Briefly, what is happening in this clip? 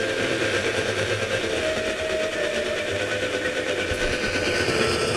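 AM radio static from a GE Superadio tuned to 1700 kHz, a steady rushing, crackling noise with the weak long-distance station barely coming through.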